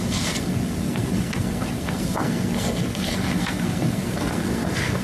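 Large hardcover book being opened and its pages handled: faint paper rustles and soft ticks and taps, the sharpest a little under 2.5 seconds in and again about 3.5 seconds in, over a low steady hum.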